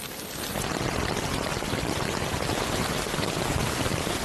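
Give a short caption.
Steady rain falling on the jungle undergrowth around the tent.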